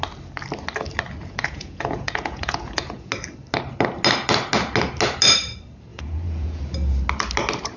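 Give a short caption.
Metal spoon stirring gram flour and curd in a ceramic bowl.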